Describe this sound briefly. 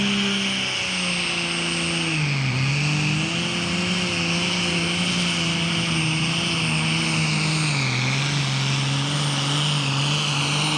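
Allis-Chalmers D-21 pulling tractor's six-cylinder diesel engine running flat out on a pull, with a high steady whistle above the engine note.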